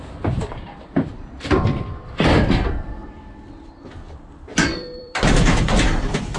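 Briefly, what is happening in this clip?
Scrap metal being loaded and shifted in the back of a van: a few knocks.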